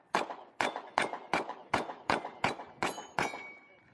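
Rapid pistol fire, about nine shots at two to three a second, with steel targets ringing after the hits. The firing stops about three and a half seconds in.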